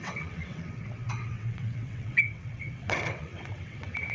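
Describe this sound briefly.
Yellow-vented bulbul chattering.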